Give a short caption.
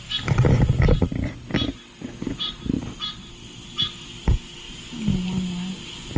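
Muffled water sounds of a camera moving through a swimming pool: irregular sloshing and splashing.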